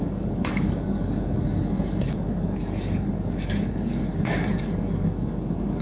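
Tableware handled on a table: a couple of faint clicks, then one sharp knock a little before four and a half seconds in, over a low steady hum.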